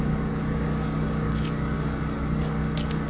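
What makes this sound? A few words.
carburetor parts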